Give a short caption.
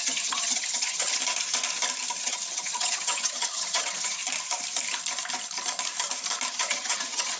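Wire whisk beating two eggs in a stainless steel bowl.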